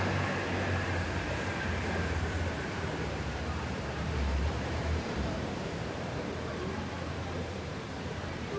Pl. des Vosges, Paris, France - AMB PARIS EVENING PLACE DES VOSGES MS SCHOEPS MATRICED
This is a recording of the famous 'Place des Vosges' located in the 3th district in Paris. I used Schoeps MS microphones (CMC5 - MK4 - MK8) and a Sound Devices Mixpre6.
France métropolitaine, France